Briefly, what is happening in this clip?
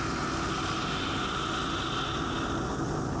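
Airbrush hissing as it sprays paint.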